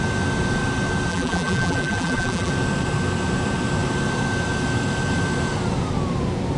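Steady rush of rack-equipment cooling fans in a transmitter room, with a high whine that holds one pitch and then slides down in pitch about six seconds in, as equipment winds down while being shut off.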